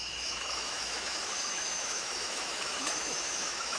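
Mountain stream running over rocks, with a steady high insect trill and faint frog croaks.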